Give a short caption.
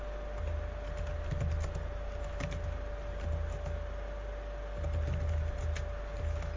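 Typing on a computer keyboard: irregular runs of keystroke clicks with short pauses between words, over a faint steady hum.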